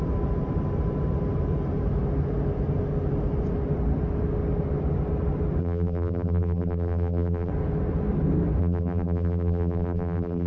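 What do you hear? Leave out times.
Leyland Olympian double-decker bus with an ECW coach body cruising at steady motorway speed, heard from on board. The engine drone and road rumble hold steady, with a constant whine running through them.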